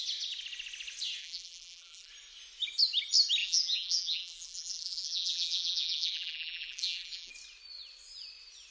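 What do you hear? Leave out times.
Birdsong: a small songbird singing long runs of rapid, high trills and chirps, broken by short pauses.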